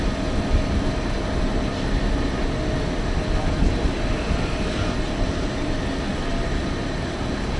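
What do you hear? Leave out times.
Electric mountain train running downhill, a steady rumble of wheels on rail with a faint steady whine, heard from outside the carriage with wind on the microphone.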